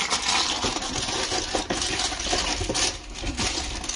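Crinkling and tearing of a cereal box and its packaging as it is forced open, a dense run of crackles and rips.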